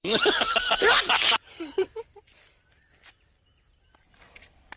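A loud vocal cry with a wavering pitch, about a second and a half long, then a few faint clicks.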